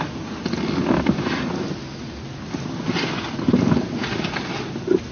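Irregular knocks, taps and rustling of someone rummaging through things inside a car, the loudest knock about three and a half seconds in.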